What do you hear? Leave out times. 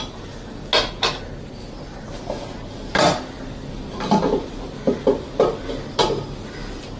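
Pressure cooker's metal weight and lid being handled: a series of sharp metal clinks and knocks as the lid is twisted open and lifted off.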